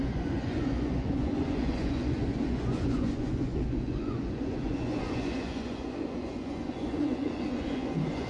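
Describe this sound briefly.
Double-stack intermodal freight cars rolling past close by: a steady, loud rumble of steel wheels on rail with clickety-clack over the rail joints and faint wheel squeal at times.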